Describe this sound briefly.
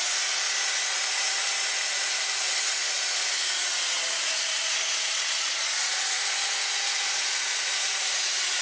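Chainsaw cutting a series of closely spaced kerfs into a round log to hollow out a notch.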